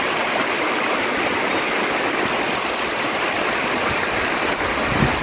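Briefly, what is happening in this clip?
Shallow river rushing steadily over stones and riffles, with wind buffeting the microphone in gusts.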